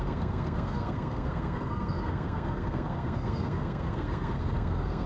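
6-inch FPV quadcopter in flight: a loud, steady rushing of propeller wash and wind with a faint, unchanging whine.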